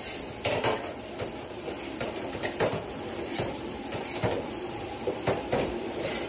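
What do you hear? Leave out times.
Stainless steel hotel pans and sheet pans clanking and clattering as they are handled and stacked, about ten sharp clanks at irregular intervals, over a steady rushing background.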